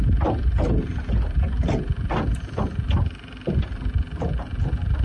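Wind rumbling on the microphone, with irregular small splashes and knocks of lake water against the side of a small metal jon boat as a jugline is hauled in by hand. The wind eases about halfway through.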